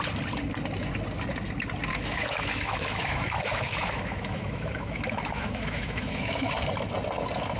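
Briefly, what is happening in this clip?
Irregular splashing and sloshing of bare feet wading through shallow muddy water.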